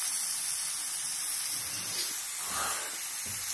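Raw chicken pieces sizzling in hot oil with onions and tomatoes in a pressure cooker base, a steady hiss. From about one and a half seconds in, a steel ladle stirs and scrapes the pieces around the pot.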